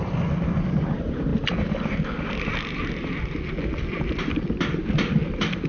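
Wind rumbling on the microphone while a baitcasting reel is cast and wound in, with a few sharp clicks from the reel and rod, the loudest about a second in.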